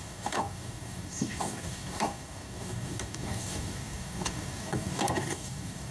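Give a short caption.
Hand tools on the metal terminal nuts of a battery disconnect switch: irregular sharp clicks and taps of pliers and a screwdriver as the nuts are held and tightened.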